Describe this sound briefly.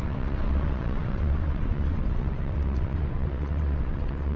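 Steady low outdoor rumble, with faint soft clicks of a cat licking paste treat from a squeeze tube held to its mouth.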